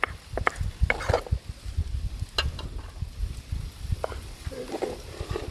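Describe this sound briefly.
Food frying and sizzling in a large cooking pot while a ladle stirs it, knocking against the pot in sharp clicks.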